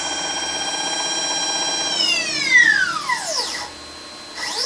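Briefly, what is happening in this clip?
Milling machine motor whining at a steady pitch.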